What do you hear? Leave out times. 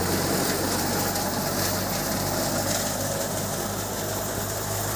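A Kamdhenu thresher runs at speed while threshing. A steady low engine hum sits under the noisy rush of its drum and blower.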